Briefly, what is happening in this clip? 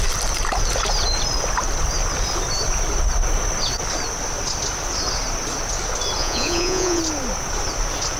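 Natural riverside ambience.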